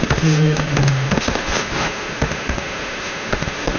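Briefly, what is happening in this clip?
Typing on a computer keyboard.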